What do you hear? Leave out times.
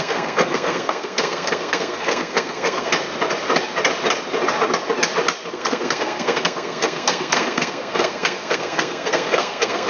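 Passenger train rolling along the track, heard from the back of the last car: a steady rumble and rattle of the car with a constant clatter of clicks from the wheels on the rails.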